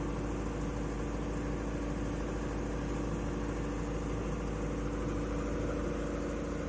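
Large enclosed diesel generator set running steadily at a constant speed, an even engine sound with a few fixed tones that does not change.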